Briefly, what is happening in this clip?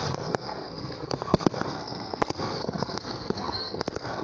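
Firework battery (cake) firing a continuous finale: rapid launch thumps and aerial bursts with dense crackling.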